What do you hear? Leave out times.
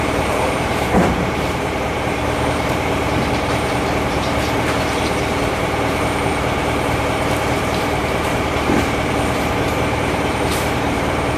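Steady mechanical hum.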